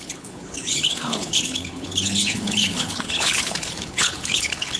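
A rat squealing over and over in short high squeaks as a terrier grips and shakes it, with scuffling. About a second in, a lower drawn-out sound comes in for a couple of seconds.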